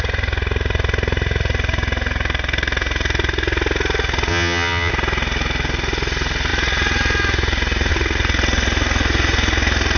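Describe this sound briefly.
Bell Boeing V-22 Osprey tiltrotor running: a steady turbine whine over a low rumble from the rotors, growing gradually louder.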